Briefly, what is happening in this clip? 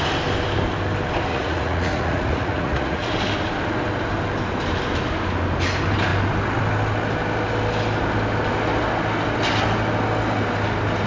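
Jet engines of a Boeing 777-200LR, its GE90 turbofans running as the airliner taxis or begins its take-off.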